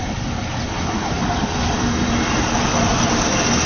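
Pakistan Railways GEU-40 diesel-electric locomotive running past close by as the train comes in to stop, followed by its passenger coaches rolling over the rails: a steady, heavy rumble. A steady low tone joins about one and a half seconds in.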